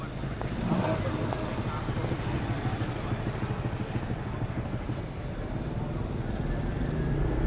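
Night city street ambience: traffic noise with indistinct voices, slowly growing louder.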